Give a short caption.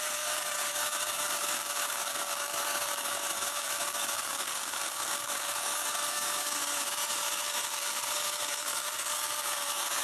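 Einhell GE-LC 36/35 Li cordless chainsaw.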